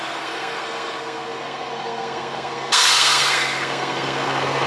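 Diesel railcars, a JR Hokkaido H100 DECMO and a KiHa 40, idling at a station with a steady engine hum. About three seconds in it turns louder, with a burst of air hiss that fades within a second, then steady engine and fan noise.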